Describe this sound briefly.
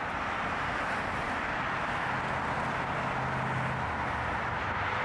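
Steady roar of cars passing at highway speed, with car horns honking several times.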